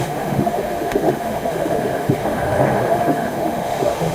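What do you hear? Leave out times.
A scuba diver's regulator heard underwater.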